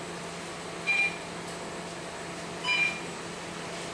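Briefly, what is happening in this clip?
Cabin noise of a Scania K230UB bus under way: the rear-mounted Scania DC9 diesel engine's steady drone under road and tyre noise, with interior panels clicking and rattling.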